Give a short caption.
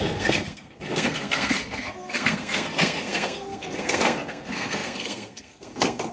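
Plastic Duplo toy train cars and track pieces clattering and knocking on a tabletop as children push them along, with children's voices mixed in.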